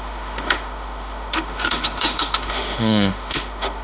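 Multimeter test probes clicking and tapping against the terminal screws and plastic breaker housings on a switchboard's DIN rail while testing for 240 V. The taps are scattered, with a quick cluster of the loudest ones in the middle. A brief hummed grunt comes about three seconds in.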